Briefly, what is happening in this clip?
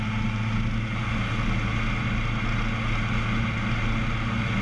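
Car engine running and tyres rolling, heard from inside the cabin while driving through a rock road tunnel. A steady low hum with road noise.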